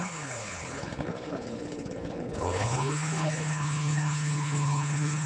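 Chainsaw engine dropping from high revs to a low idle, then about two and a half seconds in revving up and holding a steady high speed with small dips as it cuts through a log.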